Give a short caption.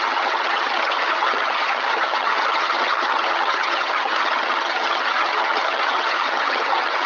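Shallow rocky stream running over stones in a small cascade: a steady, even rush of water with no change.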